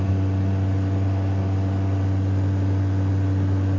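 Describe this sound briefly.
Propeller engine of a small high-wing light aircraft droning steadily in cruise flight, heard from inside the cabin.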